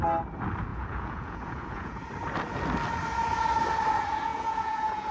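Union Pacific freight train approaching and passing close, its lead GE AC45CCTE locomotive going by about four seconds in, with wind buffeting the microphone. A steady high tone comes up in the second half and sinks slightly in pitch as the locomotive passes, loudest about four seconds in.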